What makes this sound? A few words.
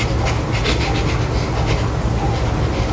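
fur rustling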